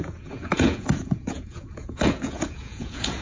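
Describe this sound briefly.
Plastic latches of a long hard gun case being unsnapped, a series of sharp clicks and snaps.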